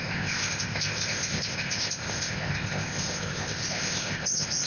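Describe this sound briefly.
A steady low mechanical hum, like a running engine.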